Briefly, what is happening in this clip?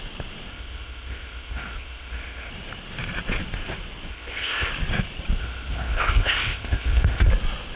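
Water sloshing and splashing around a swimmer and a hand-held camera at the surface.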